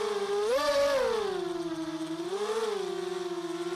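RCTimer 2300 kV brushless motors spinning 5x3 carbon-fibre propellers on a 250-size FPV quadcopter, whining in flight as heard from its onboard camera. The pitch climbs sharply about a second in as the throttle is pushed, sinks lower, rises briefly again near three seconds, then settles back to a steady hover tone.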